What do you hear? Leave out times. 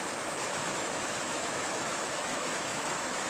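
Shallow river rapid rushing steadily over rocks in white water.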